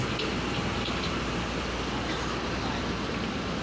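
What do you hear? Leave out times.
Steady rush of floodwater.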